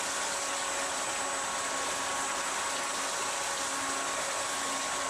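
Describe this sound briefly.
Electric motor driving a jet-surfboard jet drive pump, running under load: a whine over the loud rush of churning water.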